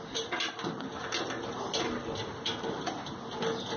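Several light clicks and taps spread over a few seconds as a Samsung dryer's wiring harness and plastic front drum housing are handled during reassembly.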